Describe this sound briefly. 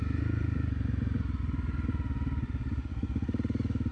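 Honda CRF250 Rally's single-cylinder dirt-bike engine running on the trail, the throttle opened and eased off in surges.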